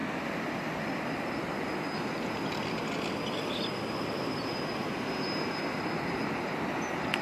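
Small mountain stream running over rocks, a steady rushing of water. A faint thin high whine runs through it, and a single sharp click comes near the end.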